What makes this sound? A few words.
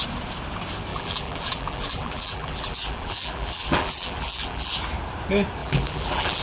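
spray bottle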